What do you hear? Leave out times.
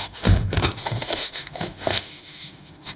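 Cardboard and paper packaging of a camera box being torn open and crinkled in a series of loud bursts, with tissue paper rustling as the furry windscreen is unwrapped.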